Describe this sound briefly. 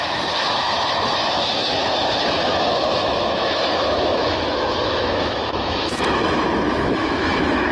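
Ryanair Boeing 737-800's CFM56 jet engines at take-off power during the take-off roll on a wet runway.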